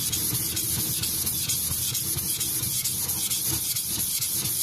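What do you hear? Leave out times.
Shirogami carbon-steel nakiri blade being stroked back and forth on a wet 1200-grit King water stone with slurry: a steady gritty scraping with a rhythm of strokes.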